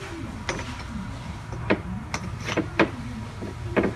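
Light metal clicks and taps, about six spread irregularly, as power-valve parts are handled and slid into a KTM two-stroke cylinder, over a steady low hum.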